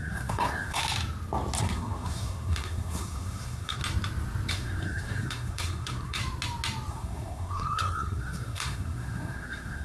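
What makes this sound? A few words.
glasses case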